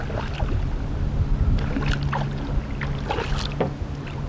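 Wind buffeting the microphone, with small splashes and light knocks of water and gear around a plastic kayak.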